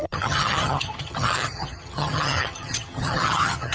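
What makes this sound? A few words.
dog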